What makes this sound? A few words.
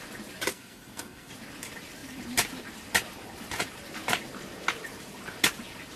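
knocking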